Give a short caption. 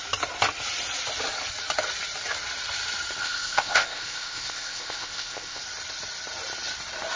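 Food sizzling as it fries in hot oil.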